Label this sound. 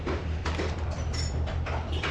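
clicking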